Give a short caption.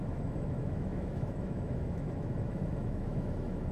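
Steady low rumble and hiss.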